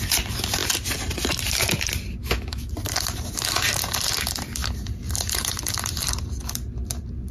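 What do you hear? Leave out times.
A foil Pokémon booster pack wrapper being torn open and crinkled by hand, in irregular crackling rustles.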